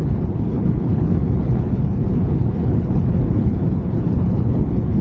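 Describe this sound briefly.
Steady low rumble of engine and airflow noise in the economy cabin of an Airbus A330-300 in flight, with a few faint clicks.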